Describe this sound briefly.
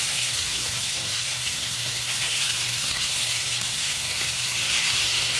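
Scallops searing in smoking-hot oil in a stainless steel sauté pan, a steady sizzle that grows louder in steps as more scallops are laid in one by one.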